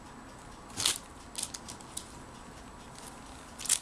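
Handling noise as bars of cold process soap are moved about on a table: a few short scrapes and rustles, one about a second in and a cluster near the end.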